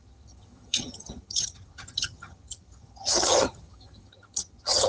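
A person chewing a mouthful of rice and meat close to the microphone: soft wet chewing and small mouth clicks, with a louder rush of air about three and a half seconds in and another near the end.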